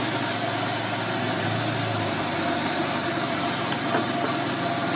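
Steady, unchanging engine-like rumble with a low hum and a hiss.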